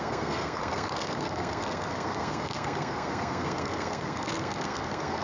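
Light handling noises of gear in an open backpack: a few small clicks and taps as rolls of 120 film are picked out, over a steady background hiss.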